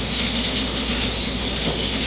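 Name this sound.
water tap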